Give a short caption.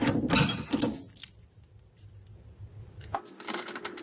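Small metal parts clinking and clanking as they are handled.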